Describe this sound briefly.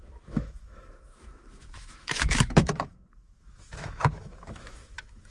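Clicks, knocks and scrapes of a camouflage shotgun and gear being handled in a pickup cab.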